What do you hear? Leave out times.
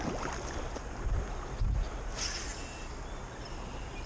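A baitcasting rod and reel handled and cast from a riverbank.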